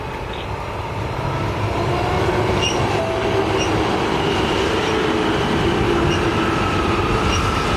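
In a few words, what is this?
electric train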